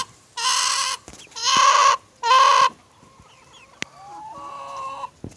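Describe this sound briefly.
Chickens squawking close by.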